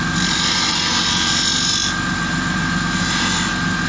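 Wood lathe running with a steady motor whine while a turning tool is fed into the spinning wooden blank for a shallow plunge cut about 3 mm deep. The hissing scrape of the cut is loud for the first two seconds or so, then drops away, leaving the lathe running with only light cutting.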